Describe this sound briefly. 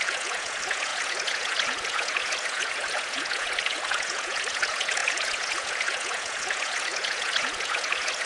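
Aquarium air bubbles running in a steady stream: dense, even bubbling with many small pops and short rising bloops.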